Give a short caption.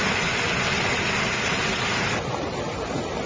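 Heavy hail and rain pelting down, a dense steady clatter of countless hailstones striking ground and surfaces.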